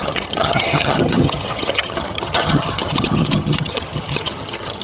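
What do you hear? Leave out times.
A child's bike with training wheels and a small tricycle rolling over a concrete sidewalk, their wheels rattling and clicking irregularly throughout.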